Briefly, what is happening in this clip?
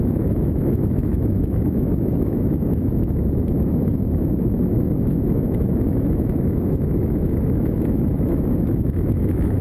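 Steady, loud wind rumble on the microphone of a balloon-borne camera, a dull low roar without pitch.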